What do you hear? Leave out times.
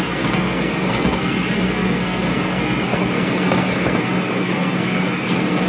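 A steady low hum with a few faint, scattered clicks and ticks.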